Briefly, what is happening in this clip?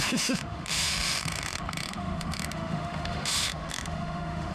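Fishing reel being cranked while a hooked salmon is brought in beside the boat, its gears ratcheting, over a steady hum and a few sharp knocks.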